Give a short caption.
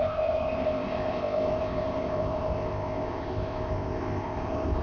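Electric passenger train running past along an underground station platform and pulling away.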